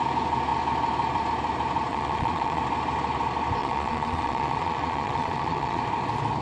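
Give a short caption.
Fire engine idling in an open station bay, its engine running steadily, with a constant high-pitched tone sounding over it throughout.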